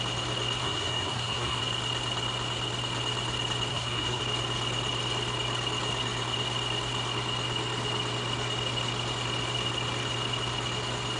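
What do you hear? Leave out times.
Metal lathe running with a boring bar taking a light cut, about ten thousandths, in a motor housing's bearing bore: a steady machine hum with a thin, constant high whine.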